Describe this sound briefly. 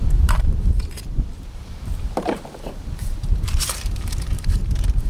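Gusty wind buffeting the microphone with a heavy low rumble.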